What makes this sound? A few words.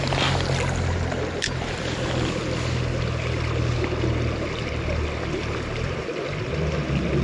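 creek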